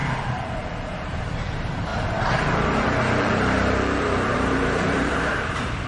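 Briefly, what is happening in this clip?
Small motor scooter's engine running as it is ridden around a concrete parking garage.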